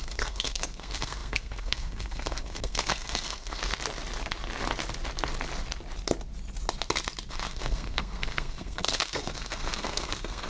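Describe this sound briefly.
Hands crushing and crumbling block gym chalk into powder in a bowl: dense, continuous crunching and crackling with occasional sharper snaps.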